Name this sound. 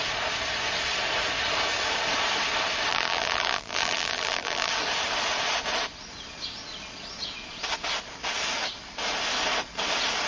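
gas torch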